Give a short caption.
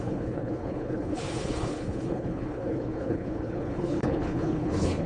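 A Mercedes-Benz Citaro bus heard from inside the saloon, its diesel engine and drivetrain running as the bus pulls away and gathers speed.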